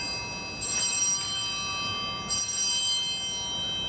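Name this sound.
altar bell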